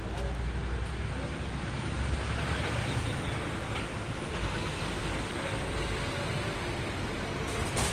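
Steady outdoor background noise with a low, uneven rumble throughout.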